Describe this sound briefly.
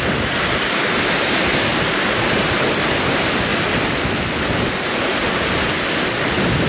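Steady wind noise buffeting the microphone, mixed with the wash of sea surf, with no distinct events.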